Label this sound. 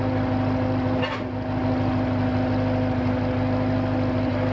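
drill rig engine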